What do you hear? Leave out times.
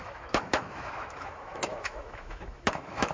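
Rapid semi-automatic pistol fire from a red-dot-sighted Carry Optics handgun: about twenty sharp shots, many in quick pairs, with short pauses between strings as the shooter moves between positions.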